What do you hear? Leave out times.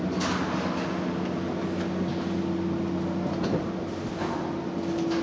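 Steady drone of running drying machinery.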